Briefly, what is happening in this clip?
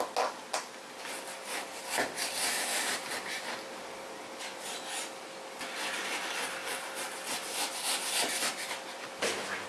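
Kitchen knife slicing frozen pork belly on a wooden cutting board: rasping, scraping strokes, with a few sharp clicks before them.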